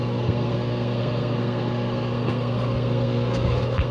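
Milling machine running steadily with its motor hum, the end mill turning beside the steering shaft. A few sharp clicks and knocks come near the end.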